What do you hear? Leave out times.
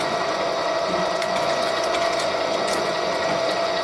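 Gear-driven REX 6590 pipe threading machine running steadily, turning a large pipe in its chuck while the wheel pipe cutter is fed in to cut it. It gives a steady whine with faint ticking.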